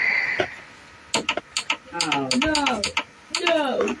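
A run of about a dozen sharp button clicks, a few a second, starting about a second in, as the TV's volume is changed, with a voice sliding up and down in pitch between the clicks.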